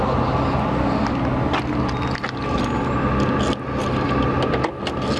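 A steady low engine hum with scattered sharp clicks and knocks; about three and a half seconds in, a key goes into a pickup truck's door lock.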